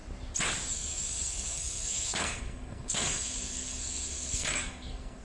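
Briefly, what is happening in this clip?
Pneumatic actuator and solenoid valve on a butterfly valve being cycled open and shut over and over on a test rig.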